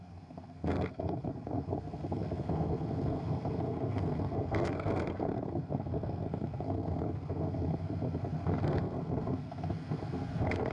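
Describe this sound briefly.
Steady rumble of a bicycle ride on a paved path: wind buffeting the microphone and tyres running over the surface, with a few knocks as the bike goes over bumps.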